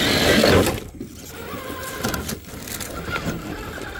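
Electric motor and gear whine of a Traxxas TRX-4 scale RC crawler creeping over boulders, a faint steady whine with a few small clicks. A louder rush of noise fills about the first second.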